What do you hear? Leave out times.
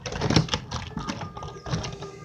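Wooden toy train and wooden track pieces clicking and knocking irregularly as they are handled and pushed along the track.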